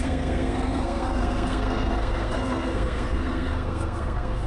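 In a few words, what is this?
vehicle engine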